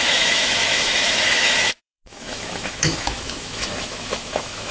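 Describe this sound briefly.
Ground beef browning in hot olive oil in a pot, heard in short takes broken by brief silences.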